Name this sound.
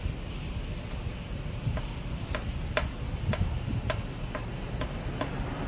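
timing belt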